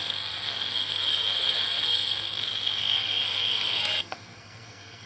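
Static hiss from the small loudspeaker of a homemade BK1079 FM radio receiver with no station tuned in. The hiss cuts off suddenly about three and a half seconds in, as the seek button is pressed and the chip starts scanning for a station.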